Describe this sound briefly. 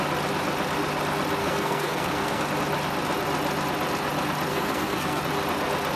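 Horizontal boring machine running, a steady machine hum with several fixed tones.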